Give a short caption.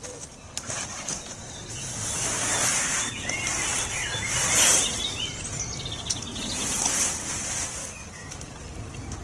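Tent fabric rustling and swishing several times as the tent's poles are bent up and fitted into the corners and the inner is lifted.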